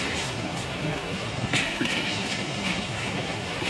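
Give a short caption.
Passenger train coaches rolling past close by: a steady rumble and clatter of wheels on the rails.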